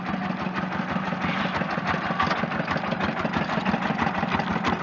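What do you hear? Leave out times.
Small engine of a homemade miniature tractor running at raised speed.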